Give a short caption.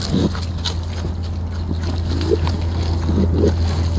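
Raccoons feeding at a plastic bag of cheese balls: scattered faint clicks and rustles, and a few short low vocal sounds, over a steady low hum.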